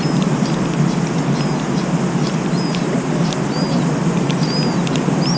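A small bird chirping short, arched notes about once a second, stronger toward the end, over a steady low rumble with scattered faint ticks.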